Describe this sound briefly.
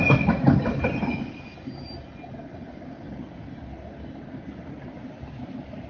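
Freight train's autorack cars rolling past.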